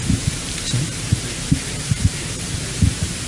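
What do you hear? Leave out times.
Handling noise on a handheld microphone: soft, irregular low thumps as the fingers shift on the mic body.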